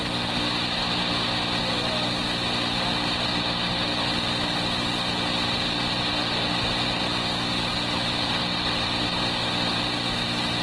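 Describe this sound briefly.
Steady hum made of several fixed low tones, under a hiss, from an old police radio dispatch tape recording in a silent stretch between radio transmissions.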